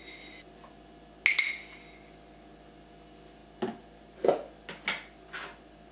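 Metal measuring spoon scraping and clinking against a glass jar of instant coffee, with one sharp ringing clink about one and a half seconds in. Then about five short knocks and taps as the spoon is tapped on the blender jar and the jar is set down on the counter.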